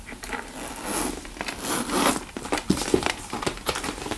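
Rustling and crinkling as a patent leather tote bag is handled and lifted, with a few light knocks in the second half.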